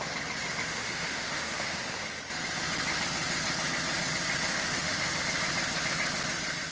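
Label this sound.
SUV engine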